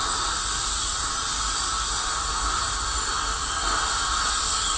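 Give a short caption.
Ultrasonic dental scaler and suction running during a teeth cleaning: a steady hiss of water spray and suction, with faint steady high tones.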